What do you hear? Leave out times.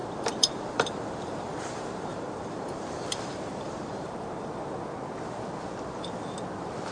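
Small sharp metallic clicks and clinks from hands and tools working on the underside of a Honda Acty van during an oil and filter change.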